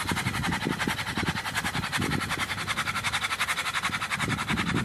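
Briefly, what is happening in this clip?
Allis-Chalmers WC tractor being towed in gear, its unfired four-cylinder engine turned over by the driveline, together with the towing SUV's engine.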